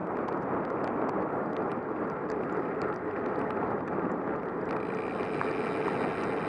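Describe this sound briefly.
Steady noise of a bicycle being ridden on wet roads in the rain.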